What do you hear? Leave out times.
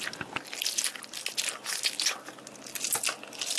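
Rubber squishy toy squeezed by hand, its chunky blue putty filling squishing out with a run of irregular small crackles and crunches.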